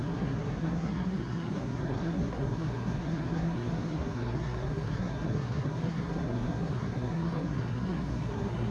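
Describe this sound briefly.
Steady low engine drone from the portable power unit that drives the hydraulic rescue tools and the fire engine idling beside it.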